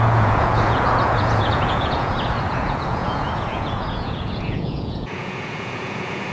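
Small birds chirping over a steady outdoor background that fades away. About five seconds in it gives way abruptly to the steady rush of a tower fan heater running.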